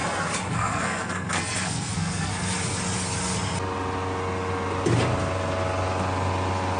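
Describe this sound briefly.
Steady hum of food-processing machinery running.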